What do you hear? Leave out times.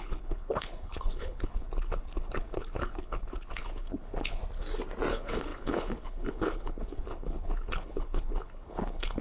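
A person biting and chewing soup-soaked fried tofu skin, with many irregular sharp clicks of mouth and food sounds throughout.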